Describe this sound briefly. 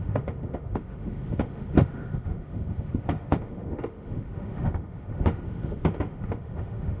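Aerial fireworks shells bursting in quick succession: a run of sharp, irregularly spaced bangs and cracks over a continuous low rumble.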